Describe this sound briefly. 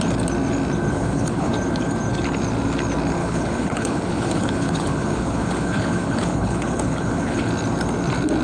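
Cats eating dry kibble from trays: scattered faint crunching clicks over a steady outdoor background hum.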